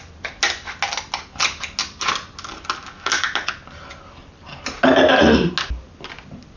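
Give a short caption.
Close-miked eating sounds: wet mouth clicks and smacks while chewing king crab leg meat.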